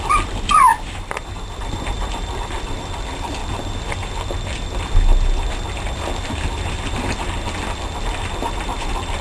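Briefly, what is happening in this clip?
A litter of puppies eating together from one dish, with steady lapping, chewing and jostling.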